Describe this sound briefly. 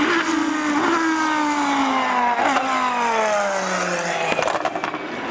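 The 5.5-litre Judd V10 of a Pescarolo LMP1 prototype racing car at high revs. Its pitch falls in a run of steps as it downshifts and rises again as it accelerates, several times over.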